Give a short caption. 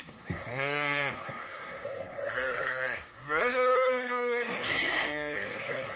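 Bottle-fed lambs bleating over and over at feeding time, many quavering calls overlapping one another.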